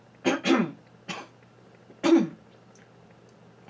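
A woman coughing four times: two quick coughs about half a second in, a third a little later, and the loudest just past two seconds. The coughing comes from a dry throat that keeps playing up while she tries to sing.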